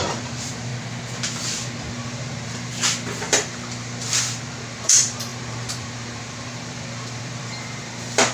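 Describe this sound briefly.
Scattered clicks, taps and knocks of kitchen handling over a steady low hum.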